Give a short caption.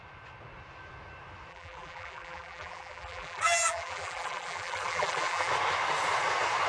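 Melbourne suburban electric multiple-unit trains passing on the line.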